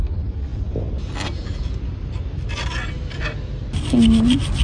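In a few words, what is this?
rag rubbing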